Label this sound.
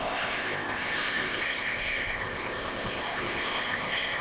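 freight train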